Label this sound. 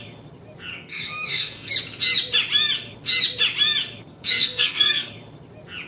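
great kiskadee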